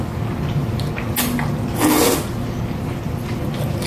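Slurping and chewing of cold noodles at close range, with a short slurp about one and a half seconds in and a sharp click a little before it.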